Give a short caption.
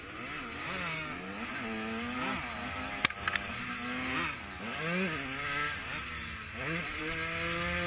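KTM 150 SX two-stroke motocross engine heard from the rider's onboard camera, revving up and dropping back again and again as the throttle opens and closes and the gears change, with a few short knocks along the way.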